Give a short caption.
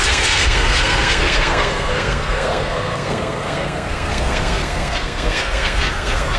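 Turbine-powered radio-controlled model jet flying past.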